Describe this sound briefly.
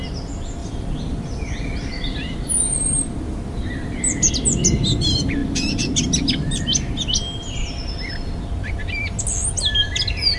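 Small birds chirping and twittering in scattered clusters of quick high calls, with short lulls between them.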